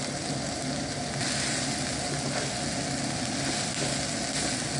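Vegetables sizzling in hot oil in a frying pan as a heap of shredded cabbage is stirred in with a wooden spoon; the sizzle gets louder about one and a half seconds in. One sharp tap near four seconds in, over a low steady hum.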